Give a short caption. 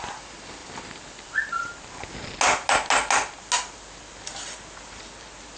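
Metal utensil clinking against a metal cooking vessel.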